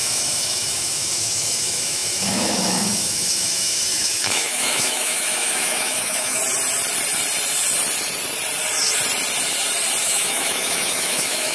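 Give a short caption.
Plasma torch on a CNC tube cutting machine hissing steadily as it cuts rectangular steel tube.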